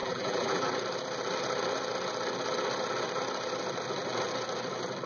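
Vintage Bernina Record 830 sewing machine running on its low speed setting, motor humming and needle mechanism chattering steadily as it stitches a built-in decorative pattern into cloth. It stops near the end.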